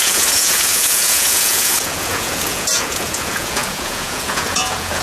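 Onions sizzling in hot oil in a wok, loud for about two seconds and then quieter, with a metal spatula clicking and scraping against a clay plate a couple of times.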